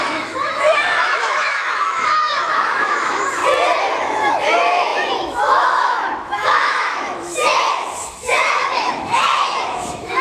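A large group of young children shouting together, many voices at once with no pause, coming in short waves in the second half.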